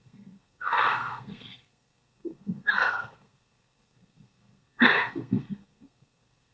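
Three faint, forceful breaths out, about two seconds apart: a woman exhaling with the effort of each pike up with her feet on a stability ball.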